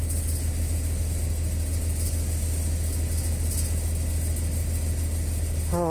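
An engine running steadily with a low, even hum. A man's voice starts near the end.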